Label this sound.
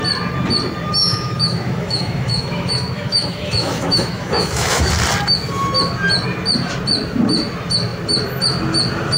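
chirping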